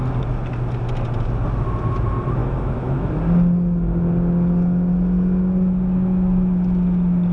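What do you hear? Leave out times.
Citroën DS3's 1.6-litre four-cylinder petrol engine heard from inside the cabin at track speed. The engine note drops in steps as the car slows for a corner.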